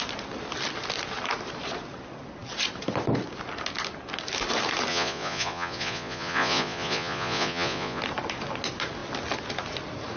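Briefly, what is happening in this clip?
Clear plastic bag crinkling and crackling as a handbag is handled inside it.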